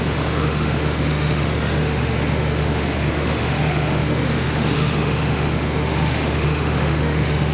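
Radio-controlled stock trucks racing on an indoor dirt track, their motors whining and rising and falling as they speed around, over a steady low hum.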